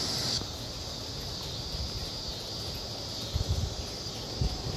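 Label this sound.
steam locomotive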